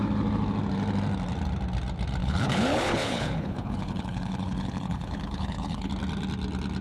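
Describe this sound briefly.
Car engine idling.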